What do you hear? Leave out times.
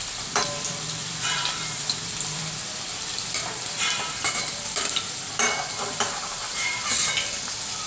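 Green-plantain and shrimp koftas frying in hot oil in a metal kadai, a steady sizzle, with irregular scrapes and taps of a spatula against the pan as the browned koftas are lifted out one by one.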